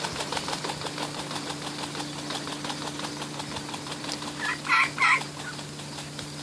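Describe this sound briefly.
Mallard ducks calling.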